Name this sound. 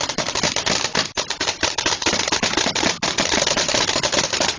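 paintball marker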